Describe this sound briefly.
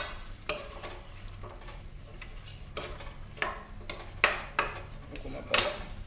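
Metal spatula stirring colocasia (taro) pieces in oil in a steel kadai, scraping and knocking against the pan many times over a steady frying sizzle.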